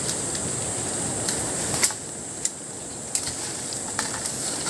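Rustling and scraping of dirt as hands and a small tool dig into a burrow, with a few sharp clicks, the strongest a little after one and a half seconds in. A steady high-pitched insect buzz runs behind it.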